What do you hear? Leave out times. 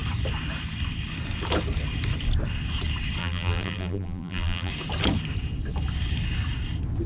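Low wind and water rumble around a small boat, with the faint steady whir of a fishing reel being cranked as a fish is fought on the rod.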